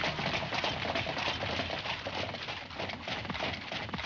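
Hoofbeats of a pair of horses pulling a carriage, with the rattle of its wooden spoked wheels and harness: a dense run of quick knocks and clatter.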